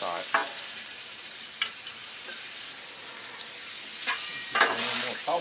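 Venison and au jus sizzling steadily on a Blackstone flat-top griddle, with a sharp click about two seconds in. Near the end it grows louder as a spatula scrapes under a cheese-topped stack on the steel.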